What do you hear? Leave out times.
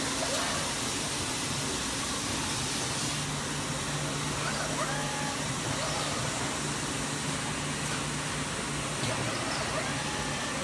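Steady hiss of brazing torch flames in a robotic brazing cell, over a constant low machine hum.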